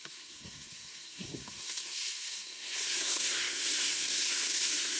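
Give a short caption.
Chopped tomatoes sizzling in a hot aluminium pressure-cooker pot, with a metal skimmer clicking and scraping against the bowl and pot as they are tipped in and stirred.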